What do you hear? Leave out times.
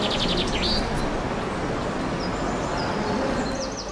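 Small songbirds chirping over a steady rushing noise.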